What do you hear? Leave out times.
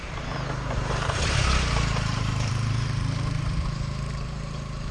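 A small motorcycle overtakes close by.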